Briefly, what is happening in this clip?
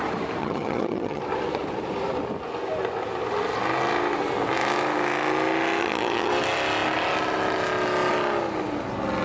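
Tatra 805 trial truck's engine working hard as the truck climbs a steep dirt slope.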